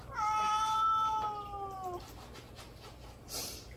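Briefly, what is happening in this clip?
Munchkin cat meowing for attention.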